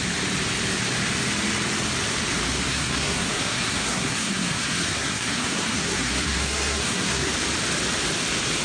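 Jets of a large fountain spraying and splashing back into the basin: a steady, even rush of falling water.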